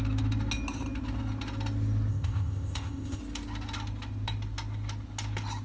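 Scattered light metallic clicks and ticks as the metal parts of a motorcycle front fork, its inner cartridge and tubes, are slid and knocked together during reassembly, over a steady low hum.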